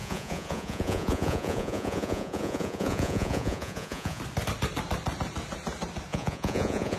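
A long string of firecrackers going off in a rapid, dense run of loud bangs, many a second.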